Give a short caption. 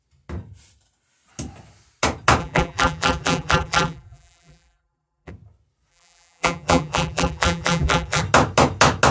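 Hammering copper rivets on a wooden dory's planking.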